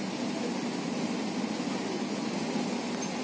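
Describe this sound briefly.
Kochi Metro train running on its elevated track, heard from inside the passenger car: a steady rolling rumble and hiss.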